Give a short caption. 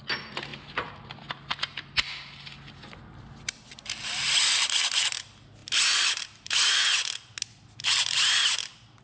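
Milwaukee M18 FUEL cordless impact wrench run with no load in about seven short trigger pulls, the motor whining up with each one. Light clicks of handling and the battery going on come first. This is the test run after the tool was taken apart and cleaned.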